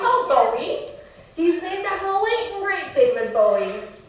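A woman's voice speaking in phrases, with short pauses between them.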